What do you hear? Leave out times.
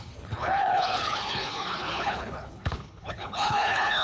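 Volleyball being struck.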